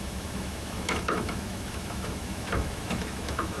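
A handful of faint, light clicks and taps from handling around a microwave's plastic door-switch connector, scattered over quiet room tone.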